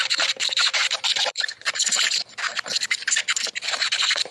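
Hand pull scraper dragged in rapid short strokes across a pecan board, scraping down cured epoxy fill and raising wood shavings: a dry scratching with every stroke, in runs broken by brief pauses.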